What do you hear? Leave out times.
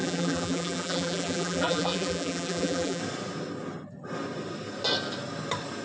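Noodles stir-frying in a steel wok: a steady sizzle.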